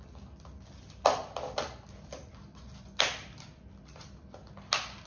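Plastic takeaway food packaging being handled and opened by hand: about six sharp crinkles and taps, spaced a second or two apart, the loudest about a second in, over a faint steady hum.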